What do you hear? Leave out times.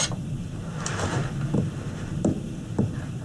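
Scattered clicks, knocks and short rustling noises inside a small gondola cabin on the move, over a low rumble.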